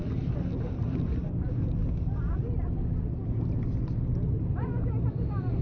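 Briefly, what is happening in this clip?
Steady low rumble of wind buffeting the microphone over open water.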